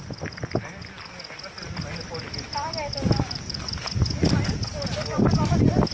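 Indistinct voices of a group walking on a dirt forest trail, with their footsteps, over a steady high insect trill that pulses several times a second. The voices rise again near the end.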